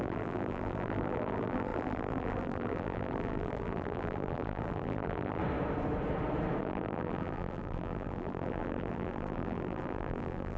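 Steady outdoor rumble of road traffic heard while cycling, easing a little about seven seconds in.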